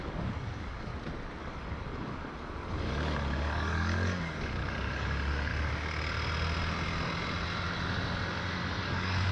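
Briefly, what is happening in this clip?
Motorcycle engine under way, with wind rushing over the microphone.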